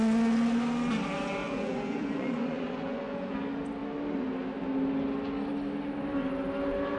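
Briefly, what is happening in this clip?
DTM touring cars' V8 engines at full throttle on the track, their pitch climbing through the gears with drops at each upshift.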